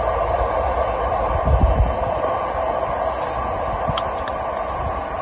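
Diesel multiple-unit passenger train running away along the line, a steady engine and wheel drone fading slowly, with a few low thumps of wind on the microphone about one and a half seconds in. The sound cuts off abruptly near the end.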